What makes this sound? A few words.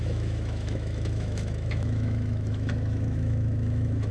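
ATV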